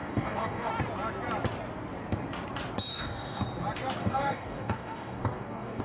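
A single short, shrill referee's whistle blast a little over two and a half seconds in, over distant voices from the field and sideline.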